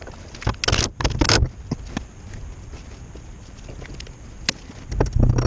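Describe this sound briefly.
Hand tools and small metal parts clinking and clattering in irregular bursts, with several sharp clicks, as work goes on at a differential's pinion.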